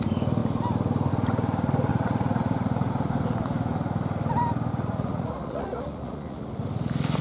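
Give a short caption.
Outdoor ambience.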